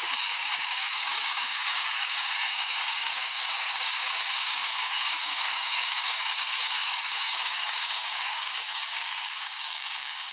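A steady high hiss with no low end, fading out over the last second or two.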